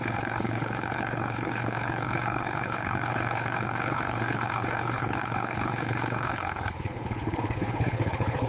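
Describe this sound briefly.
Predator 212 single-cylinder four-stroke engine of a homemade mini chopper running steadily while the bike is ridden.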